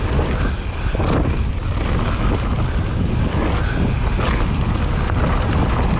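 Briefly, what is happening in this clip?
Wind rushing over the microphone of a mountain bike descending a dirt trail, with tyre noise on the dirt and frequent knocks and rattles from the bike over bumps.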